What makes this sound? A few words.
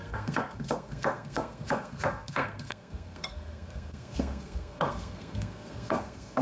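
chopping and frying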